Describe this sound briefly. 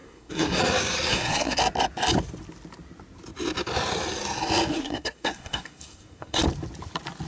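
Large klyukarza, a hooked bowl-carving knife, cutting through the wood of a bowl's hollow in long scraping strokes that peel off curled shavings.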